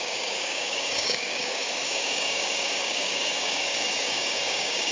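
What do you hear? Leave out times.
TR Industrial 120-volt corded electric jackhammer with a ground rod driver bit running, driving a rebar pin into the ground.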